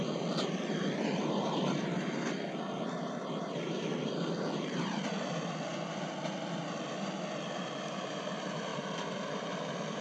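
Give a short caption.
Handheld gas torch burning with a steady hiss while it singes the pin feathers off a plucked chicken.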